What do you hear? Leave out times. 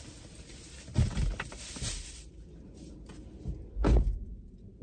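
Car door being opened and shut, with several dull thumps.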